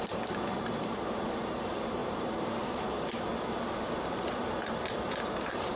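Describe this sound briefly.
A few faint, sharp clicks of utensils against a stainless steel mixing bowl over quiet room hiss.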